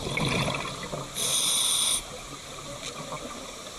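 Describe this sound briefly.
Scuba diver breathing through a regulator underwater.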